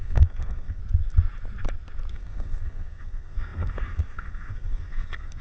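Skis hissing and scraping through powder snow, with wind buffeting an action camera's microphone as a low rumble and many sharp knocks and clatters throughout.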